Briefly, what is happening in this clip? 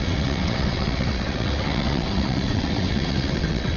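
Freight cars of a passing manifest train, mostly covered hoppers, rolling steadily by with a continuous rumble of wheels on rail. Strong wind buffets the microphone, adding a heavy low rumble.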